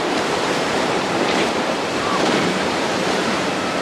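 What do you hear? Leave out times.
Surf and choppy waves washing, with wind buffeting the microphone. About nine sharp knocks stand out over it.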